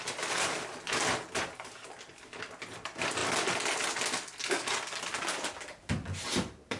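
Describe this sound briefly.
Frozen berries clattering and rattling into a Ninja blender's plastic cup as they are poured from a plastic pouch, mixed with crinkling plastic bags.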